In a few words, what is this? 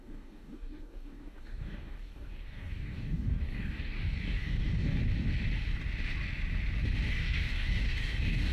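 wind noise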